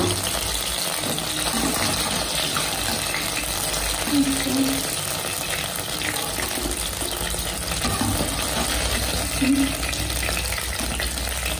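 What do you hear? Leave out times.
Chicken frying in hot oil in a wok: a steady sizzle, with a few light knocks and scrapes of a slotted spoon against the pan.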